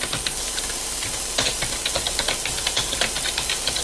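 Typing on a computer keyboard: a run of faint, irregularly spaced keystroke clicks, several a second.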